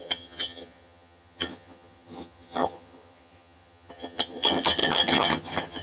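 Steel bar clinking against a steel pulley and its hub, bright ringing metal-on-metal taps as the parts are worked loose: a few single clinks, then a quick flurry of rattling clinks about four seconds in.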